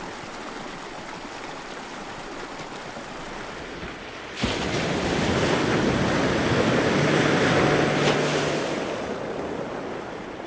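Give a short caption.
Ocean surf: a steady wash of water.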